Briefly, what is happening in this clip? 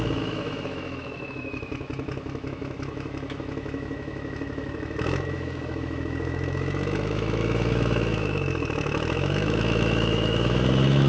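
An engine running, its pitch swelling and sinking again and again, with a few sharp clicks.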